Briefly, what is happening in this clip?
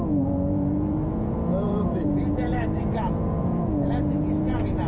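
Ferrari 296 GTB's twin-turbo V6 pulling hard under full power, its note climbing steadily through one long gear.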